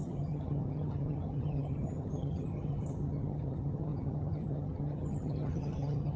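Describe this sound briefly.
Steady low outdoor background rumble with faint, scattered short chirps of small songbirds calling out of sight.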